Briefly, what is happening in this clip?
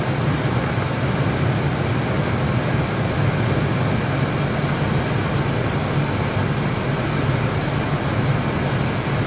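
Steady rushing flight-deck noise of an Airbus A320 on approach, airflow and air-conditioning hiss over a low hum.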